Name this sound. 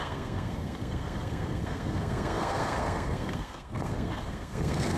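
skis on snow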